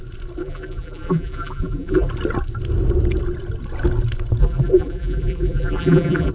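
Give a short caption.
Muffled water sloshing and gurgling, as picked up by a camera at and under the sea surface.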